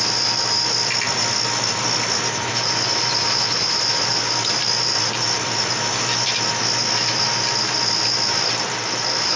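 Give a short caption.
A continuous high-pitched trill, of the kind crickets make, running with brief pauses over a low steady hum. A few light clicks and knocks from a hand and rag working over an electric motor's metal housing.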